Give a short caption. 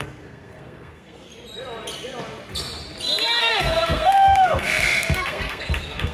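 A basketball bouncing on a gym court, with spectators' voices and shouts in a large echoing gym.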